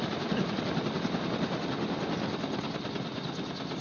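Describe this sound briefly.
Gyrocopter in flight, heard from on board: a steady drone of engine and propeller mixed with rushing wind noise.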